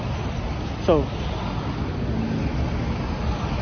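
Steady city street traffic noise, a low rumble of passing vehicles.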